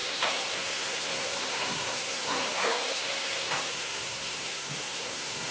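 A pink Numatic Hetty canister vacuum cleaner running with a steady hiss as its floor tool is pushed over bathroom tiles, with a few sharp knocks as the head bumps the floor.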